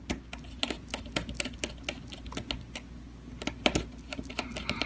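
A small screwdriver turning the screw of a PCB screw-terminal block to clamp a toroid choke's wire lead, heard as a run of faint, irregular clicks, several a second.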